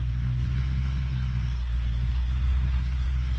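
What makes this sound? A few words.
tractor engine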